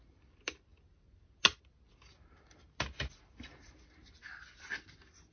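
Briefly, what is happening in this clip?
Plastic CD jewel case and disc being handled: a series of sharp clicks and taps.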